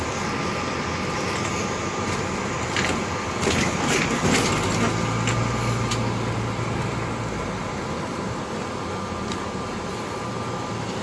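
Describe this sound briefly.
Ford shuttle bus heard from inside the cabin while driving: steady engine and road noise.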